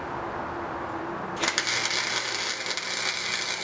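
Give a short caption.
Electric arc welding on steel frame tubing: a run of about eight crackling welds of varying length.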